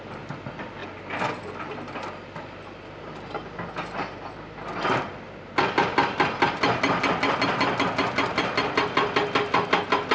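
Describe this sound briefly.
Hydraulic rock breaker on a Kobelco excavator hammering stone. A few scattered knocks come first.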